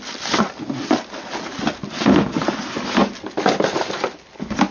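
Cardboard box and packaging being handled and slid off a coffee machine: irregular rustling, scraping and crinkling, loudest about two seconds in.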